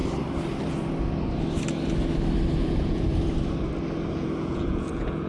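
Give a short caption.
Steady hum of a boat motor running at low speed, with wind rumbling on the microphone.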